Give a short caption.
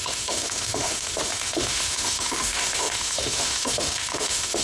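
Cashews, onion chunks and curry leaves sizzling in oil in a nonstick frying pan, with a steady hiss. A wooden spatula stirs them, knocking and scraping against the pan now and then.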